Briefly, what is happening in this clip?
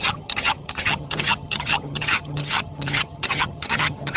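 Metal tweezers tapping and scraping against stones in a shallow stream.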